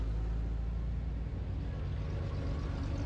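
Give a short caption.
Vintage tractors and a wartime military jeep driving past one after another, their engines running with a steady low rumble.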